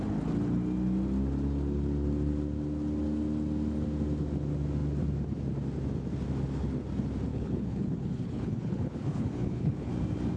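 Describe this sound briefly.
A small motorboat's engine running.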